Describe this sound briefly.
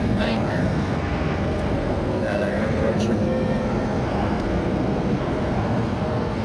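Steady engine drone of a helicopter overhead, with indistinct voices beneath it.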